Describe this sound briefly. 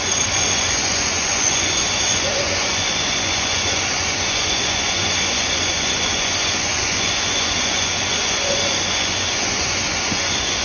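Night chorus of insects: steady high-pitched trills layered with a repeated pulsed call, over a constant hiss.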